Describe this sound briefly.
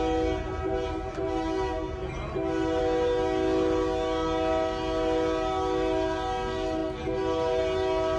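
Train air horn sounding a steady chord of several notes, held almost without a break.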